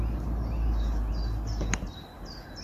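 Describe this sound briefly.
A car drives over the level crossing.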